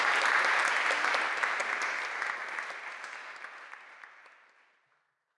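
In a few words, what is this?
applause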